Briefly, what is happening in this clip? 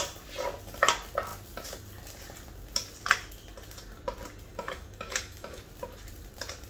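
A metal spoon scraping and clinking against a stainless steel pot and pan as thick, wet glutinous rice mixture is scooped out and spread.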